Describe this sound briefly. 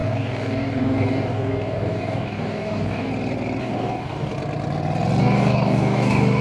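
Formula Offroad competition car's engine working hard up a steep climb. It revs in several long surges, the pitch sweeping up and down, with brief drops in between.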